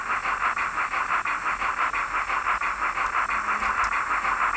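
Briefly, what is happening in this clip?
H0-scale model of the class 52 steam locomotive 52 8177-9 running steadily: a fast, even hissing chuff that holds a constant pace.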